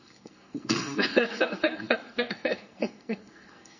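A person bursts out laughing about a second in, a run of short rhythmic "ha" pulses that fades out over about two seconds.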